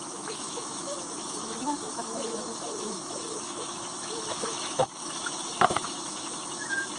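A steady rushing hiss, with two sharp knocks of a plastic cutting board being moved on the counter about five and six seconds in, the second the louder.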